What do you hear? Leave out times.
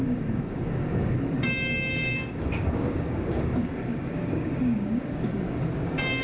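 City bus heard from inside the cabin while driving: steady engine and road rumble.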